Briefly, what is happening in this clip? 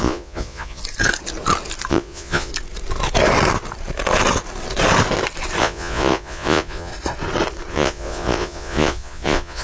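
A person biting and chewing a chunk of frozen shaved ice: a dense, irregular run of crisp crunches, close to the microphone.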